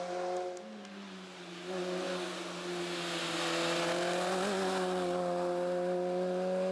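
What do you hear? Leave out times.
Peugeot 106 Rally race car's four-cylinder engine revving hard up a hill-climb course, the pitch climbing and dropping again and again with gear changes and corners.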